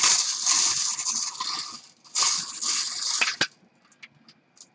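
Dice shaken hard in a cup in two bouts, a rattling clatter, ending in a sharp knock as they are rolled out, followed by a few faint clicks as they settle. This is the roll that picks the team for the card.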